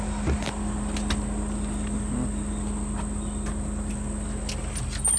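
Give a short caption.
Steady low mechanical hum with a few sharp clicks and knocks from the phone being handled.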